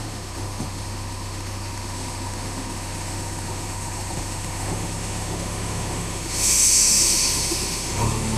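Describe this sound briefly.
JCB backhoe loader's diesel engine running as the front bucket pushes through soil and rocks.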